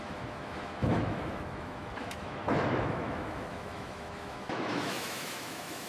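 Two heavy slams, about 0.8 and 2.4 seconds in, each dying away slowly over steady industrial background noise. A hissing rush starts near the end and cuts off suddenly.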